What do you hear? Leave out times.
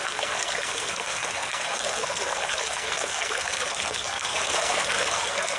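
Rushing water of a fast stream: a steady, even splashing hiss with many fine crackles and little low rumble.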